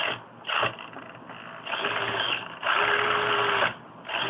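Continuous-rotation (360°) hobby servo turning a small FPV camera, its motor and plastic gears whirring in three short runs of about half a second to a second each, with a steady buzzing tone. Two short clicks come about half a second apart near the start.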